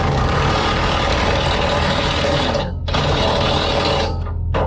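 A power tool running in bursts, rattling loudly: a long run of about three seconds, a shorter one, then a brief blip near the end.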